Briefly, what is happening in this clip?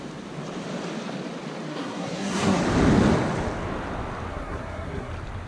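Small ocean waves breaking and washing up a sandy beach.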